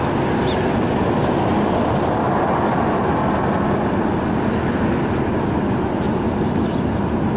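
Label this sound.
traffic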